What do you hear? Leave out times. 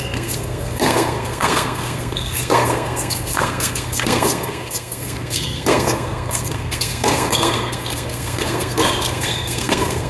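Tennis rally on an indoor hard court.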